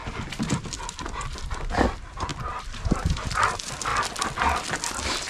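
A dog panting, with scattered short clicks and rustles.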